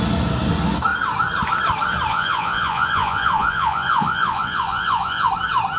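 Fire truck siren played through a TV's speakers: after about a second of low rumble it switches to a fast yelp, a rapid up-and-down whoop about three times a second.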